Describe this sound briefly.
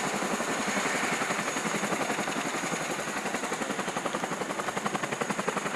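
Helicopter running on the ground: a rapid, even chopping of rotor blades with a high turbine whine above it.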